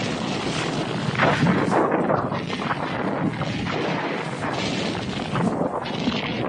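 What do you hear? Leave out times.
Wind rushing over an action camera's microphone, with the hiss of skis running through snow on a fast downhill run.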